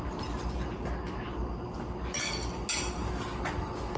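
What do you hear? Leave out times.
Metal whisk clinking against a ceramic bowl while beating an egg mixture.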